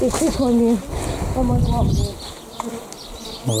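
A flying insect buzzing close to the microphone, in two passes in the first half, with a few short high chirps near the end.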